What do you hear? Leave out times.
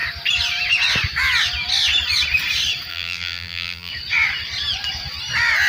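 Many birds calling at once.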